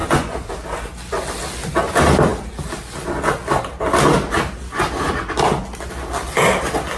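Cardboard shipping box being opened by hand: its flaps scraping and rustling in irregular bursts, with one sharp crack about six and a half seconds in.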